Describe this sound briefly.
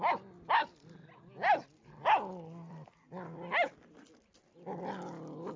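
Malaklı–Kangal cross puppies play-growling and yapping while tugging at the same chew object.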